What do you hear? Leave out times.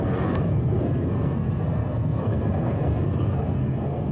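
Fighter jet passing overhead.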